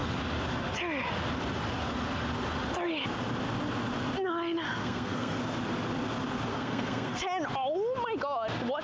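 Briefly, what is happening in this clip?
A woman's heavy breathing and strained vocal grunts, close to a chest-worn microphone, during a near-maximum set of barbell curls.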